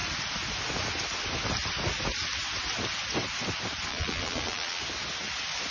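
Violent storm: heavy rain pelting down in a steady hiss, with strong wind gusting against the microphone in irregular low buffets.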